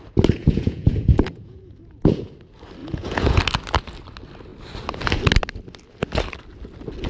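Rustling, crackling and knocking from a body-worn camera rubbing and bumping against clothing and brush, in several bouts with sharp cracks.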